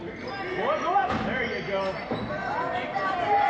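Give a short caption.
Basketball bouncing repeatedly on a hardwood gym floor during play, with voices of players and spectators echoing around the gym.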